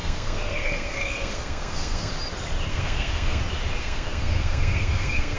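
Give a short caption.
Spring woodland ambience: small songbirds chirping and singing on and off over a low rumble.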